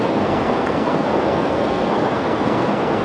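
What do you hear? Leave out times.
Fast-flowing river running over rocks and riffles: a steady, even rush of water.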